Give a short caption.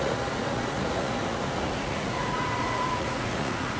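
Komo VMC 40/240 traveling-column CNC machining center running with flood coolant spraying inside its enclosure: a loud, steady mix of machine noise and coolant spray, with faint thin tones on top.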